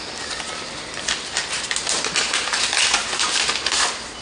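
Paper rustling in short, irregular crackles: a paper ballot being taken out of its envelope and unfolded during a hand count of votes.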